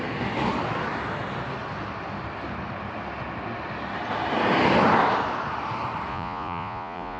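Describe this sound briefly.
Steady road and wind noise of a car driving along a highway.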